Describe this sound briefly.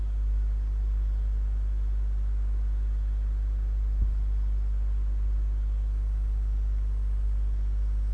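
A steady low hum.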